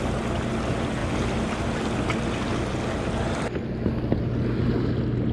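Sea waves and wind buffeting the microphone, over a steady low engine-like hum. The high hiss drops away abruptly about two-thirds of the way through.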